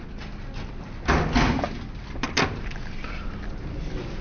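Hotel room door being unlocked and opened: a clatter of the latch and handle a little over a second in, then a sharp click about a second later.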